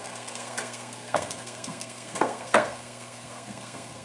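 Main rotor of a belt-driven SAB Goblin 500 RC helicopter, spun by hand and let go, coasting down unpowered: a faint whir with a few light, irregular clicks.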